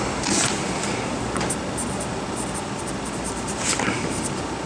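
Marker pen drawing on a rewritable mat surface: a few faint, short scratchy strokes.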